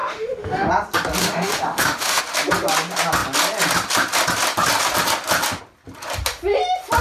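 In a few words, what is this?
children, toy blaster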